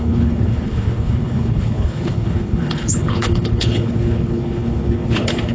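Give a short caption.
Outdoor background.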